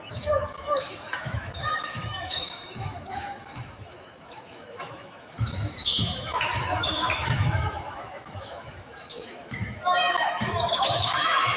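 Basketball dribbled on a hardwood gym floor, a steady run of thuds a few times a second, with short high sneaker squeaks as players cut and shouted voices rising near the end, all ringing in a large gym.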